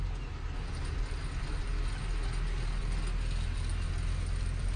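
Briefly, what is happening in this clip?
Cab noise of an Ashok Leyland 1214 truck under way.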